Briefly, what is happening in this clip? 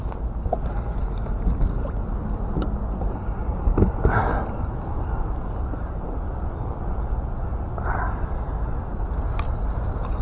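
Water splashing and sloshing in about four short bursts as a hooked pike thrashes at the surface beside a float tube and is brought into a landing net, over a steady low rumble.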